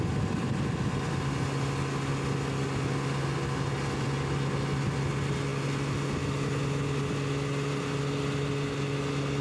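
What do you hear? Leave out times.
Tow boat's engine running steadily at towing speed, a constant hum over a hiss of wind and water.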